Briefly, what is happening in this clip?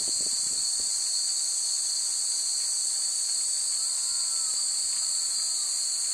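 Steady high-pitched insect chorus of a summer evening.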